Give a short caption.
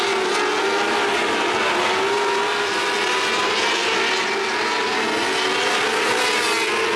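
Several 600cc micro sprint cars racing together, their high-revving motorcycle engines wailing in overlapping, wavering pitches.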